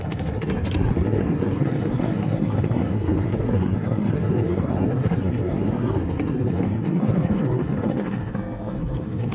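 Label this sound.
car wash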